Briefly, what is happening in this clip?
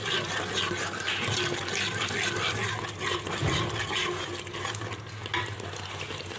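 Tomato-and-spice masala frying in oil in a metal pot while a steel spoon stirs and scrapes against the pot.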